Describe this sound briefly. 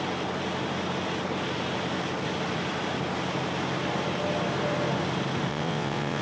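Diesel locomotives of an approaching Florida East Coast Railway freight train: a steady, distant low drone that grows slowly louder as the train nears.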